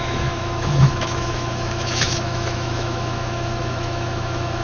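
Soft handling sounds, a couple of low bumps and one short rustle about two seconds in, over a steady electrical hum.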